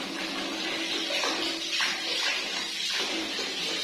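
Water running steadily from a handheld shower head and splashing.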